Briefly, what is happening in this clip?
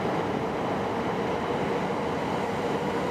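Senseki Line electric commuter train running steadily on the rails, a continuous rumble of wheels and track noise with faint whines.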